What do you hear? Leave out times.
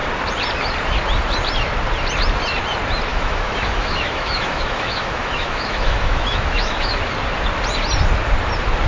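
Outdoor riverside ambience: a steady rushing hiss like flowing water, with many short, high chirps from small birds all through.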